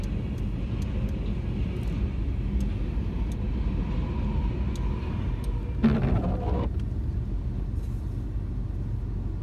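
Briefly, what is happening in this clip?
Tail end of a freight train of grain hopper cars rolling past, fading to a steady low rumble.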